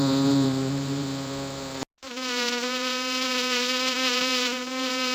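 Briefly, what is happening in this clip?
Honey bee buzzing in flight: a loud, pitched hum that wavers up and down, cut into several stretches by brief silences.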